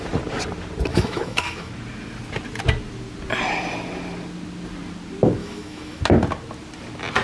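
Handling noise as an extension cord is picked up from carpet and carried: scattered knocks and clicks with a short rustle, over a faint steady hum.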